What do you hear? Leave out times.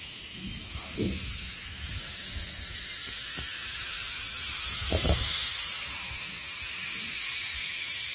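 Effervescent Optisana multivitamin tablet fizzing as it dissolves in a glass of water.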